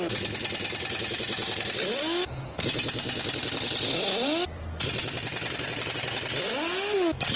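Pneumatic impact wrench hammering on the track-shoe bolts of a Komatsu D61PXi dozer, loosening them to take off the track pads. It runs loudly with a rapid rattle and a pitch that swells and falls, cutting out briefly three times as it moves from bolt to bolt.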